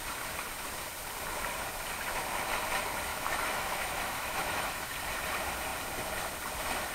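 Water rushing and splashing along the hull of a Mistral Superlight windsurf board under sail, an uneven hiss with a couple of louder splashes.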